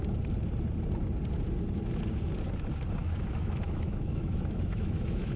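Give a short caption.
Steady wind rush buffeting the microphone of a camera carried on a moving gravel bike, with the rolling hiss of tyres on gravel mixed in.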